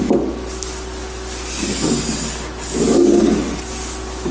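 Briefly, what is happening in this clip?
A plastic tool rubbed and scraped hard over carpet glued to a subwoofer enclosure, working the carpet down into the grooves cut in the box. A few rough rubbing strokes.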